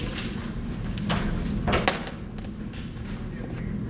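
Office room tone: a steady low hum with a few light clicks and knocks, one about a second in and a couple around two seconds in.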